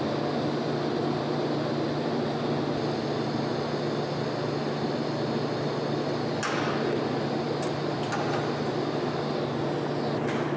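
TIG welding arc tacking and welding square-tubing door frames: a steady hiss over a constant machine hum, the arc cutting out near the end. A few sharp clicks break in, the loudest about two-thirds of the way through.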